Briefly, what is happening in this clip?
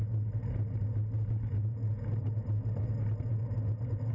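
Loud, steady low rumble of wind and road vibration picked up by a handlebar-mounted GoPro Hero 2 on a bicycle riding along a city street.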